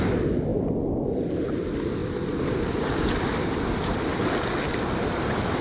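Steady rush of river water running over the rocks at a weir, with wind buffeting the microphone. The higher hiss of the water thins briefly about half a second in and then returns.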